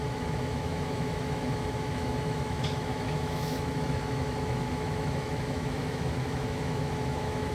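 High-efficiency condensing gas furnace firing with its burners lit: a steady low rumble with a constant whine, while the circulating blower has not yet started.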